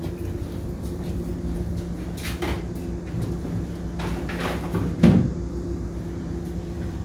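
A dustpan being emptied into a trash can: a few light clatters and one louder knock about five seconds in, over a steady low hum.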